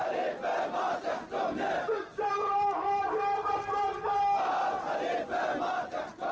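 Large crowd of protest marchers chanting slogans in unison, loud and rhythmic, with a long held note in the middle.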